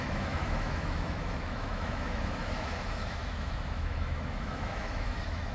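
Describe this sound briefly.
Steady road noise of highway driving.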